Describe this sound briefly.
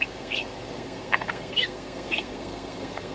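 Pet budgerigar chattering in short, high chirps, many close together at times, as its head feathers are scratched by a finger.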